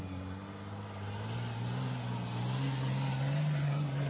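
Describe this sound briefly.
Volkswagen Amarok pickup engine revving hard under load in deep snow.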